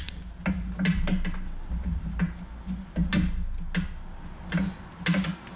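Irregular metal clanks and scrapes as a front lower control arm is levered into place with a pry bar, over a steady low hum.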